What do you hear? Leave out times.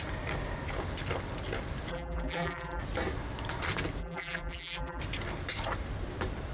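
Clinks, scrapes and knocks of a small metal camp pot and fork against a stainless-steel Solo Stove Lite wood stove, as the pot is lifted off, a new piece of wood is fed into the firebox, and the pot is set back on and stirred.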